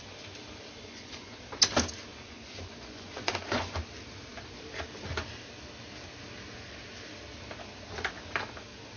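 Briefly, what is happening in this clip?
Scattered sharp metal clicks and clinks of hand tools on a box fan's centre hub and blade guard, as the hub is worked loose to get at the motor bushing.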